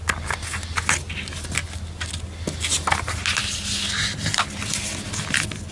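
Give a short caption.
Thin origami paper being folded and creased by hand: soft rustling and crinkling, broken by many short, sharp crackles as the folds are pressed flat.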